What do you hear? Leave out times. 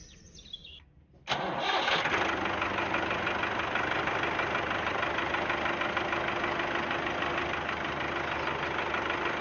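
Birds chirping in scattered calls, with a few short clicks and tones.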